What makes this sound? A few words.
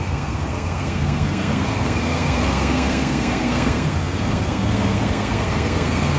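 bus engine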